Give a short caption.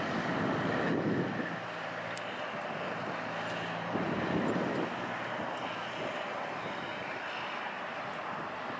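Diesel engines of Kenworth semi trucks running as the trucks pull slowly through, one after another.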